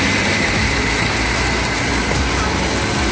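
Steady traffic noise from cars driving on a rain-wet road, an even hiss with a low rumble underneath.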